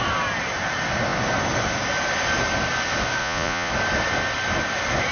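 Shockwave jet truck's three Pratt & Whitney J34 jet engines running at the start line with afterburners lit, a loud steady jet noise with a high whine over it, as fuel is dumped to throw fireballs.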